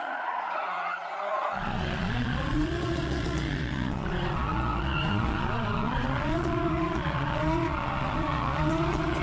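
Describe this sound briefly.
BMW E46 325i's straight-six engine revving hard through a drift, its pitch rising and falling continually, with tyres squealing.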